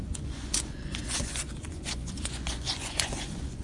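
Red butter slime being poked, stretched and folded by hand, giving a scatter of soft, irregular clicks and crackles.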